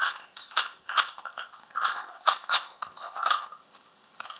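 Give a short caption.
3x3 Rubik's cube being turned rapidly by hand: irregular, fast plastic clicking and clattering as the layers twist while one face is solved.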